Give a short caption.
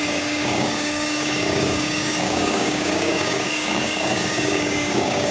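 Small electric hand mixer running steadily at one pitch, its beaters churning through thick brownie batter in a bowl.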